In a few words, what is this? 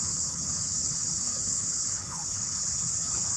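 insects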